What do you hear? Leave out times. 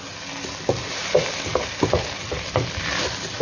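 Red lentils and diced vegetables sizzling in a pot while a spatula stirs them, with irregular light scrapes and taps of the spatula against the pot.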